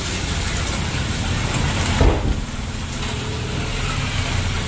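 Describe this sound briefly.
Penne being mixed into meat sauce in a metal wok.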